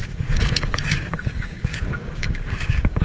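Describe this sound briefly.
Double-bladed kayak paddle strokes dipping into and splashing through the water, with scattered drips and light knocks, under a steady rumble of wind on the microphone.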